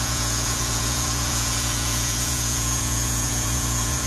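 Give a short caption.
CNC plasma torch cutting steel plate: a loud, steady hiss from the cutting arc and its air jet over a constant low machine hum.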